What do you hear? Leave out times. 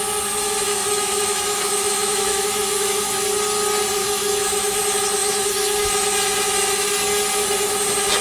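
Drone in flight with its propellers humming at a steady, unchanging pitch.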